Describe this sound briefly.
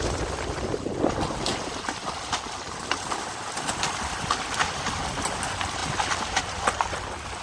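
Shallow seawater sloshing and splashing against shoreline rocks, with many short splashes from a school of fish churning the surface as they feed.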